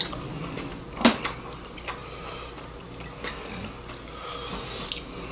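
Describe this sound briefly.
Close-miked eating sounds: chewing and wet mouth noises from two people, with chopsticks tapping against bowls and plates.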